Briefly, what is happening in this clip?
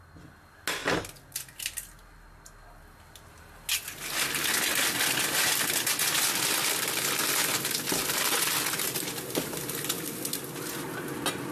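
Pots and utensils clattering and clinking as Chapagetti instant jjajang noodles are cooked on the stove.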